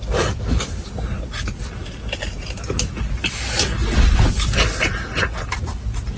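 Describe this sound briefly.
A person biting into and chewing a slice of pizza, faint throughout.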